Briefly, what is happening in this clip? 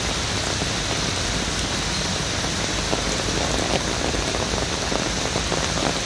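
Heavy rain pouring steadily onto a wet paved road, an even, unbroken hiss of drops.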